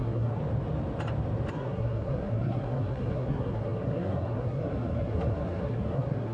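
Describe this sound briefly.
Train running at speed heard from the driver's cab: a steady low rumble with a constant whine over it and scattered light ticks from the wheels on the track.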